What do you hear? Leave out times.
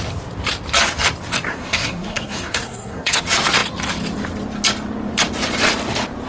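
Irregular scraping, knocking and rustling of garden work: a tool in soil, plant pots and foliage being handled while shrubs are planted.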